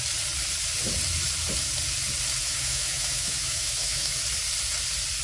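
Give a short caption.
Chopped red onions sizzling in hot oil in a stainless steel pot.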